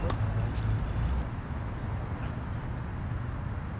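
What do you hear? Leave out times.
Tennis balls being struck by racquets and bouncing on a hard court.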